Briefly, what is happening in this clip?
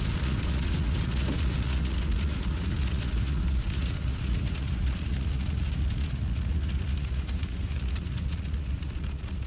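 Rain pattering on a moving car's windshield and body, over a steady low rumble of tyres on wet road, heard from inside the cabin.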